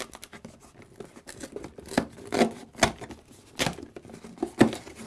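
Cardboard toy-set box being torn open at its perforated flap: an irregular run of sharp cracks, snaps and rustles of cardboard, with the loudest snaps a little past the middle.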